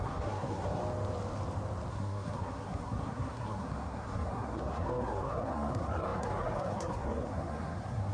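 Distant road traffic: a steady low rumble with a faint tyre hum that swells and fades in the middle, as if a vehicle passes on a far-off highway. A few faint clicks sound near the middle.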